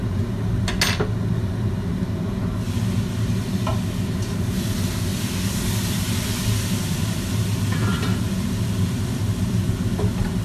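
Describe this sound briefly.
Food sizzling in a black wok on a gas stove while a spatula stirs and scrapes through it, with small ticks of the spatula against the pan.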